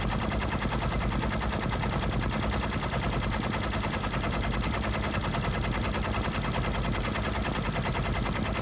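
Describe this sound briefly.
Brother multi-needle embroidery machine stitching at speed: a fast, even needle clatter.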